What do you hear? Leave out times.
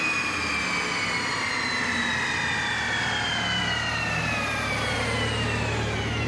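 Twin-turbocharged Nissan 370Z Nismo's 3.7-litre V6 making a dyno pull.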